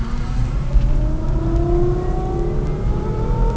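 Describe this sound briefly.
Electric drive of a 72-volt battery-powered Toyota Tercel conversion whining as the car gathers speed, its thin whine rising in pitch, over low road and tyre rumble heard from inside the cabin.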